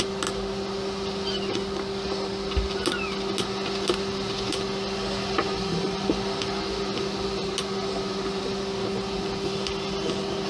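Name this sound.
knife chopping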